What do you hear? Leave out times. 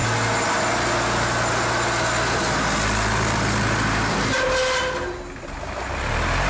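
Red Zetor farm tractor's diesel engine running loudly as the tractor drives and turns through snow, its pitch stepping up and down several times.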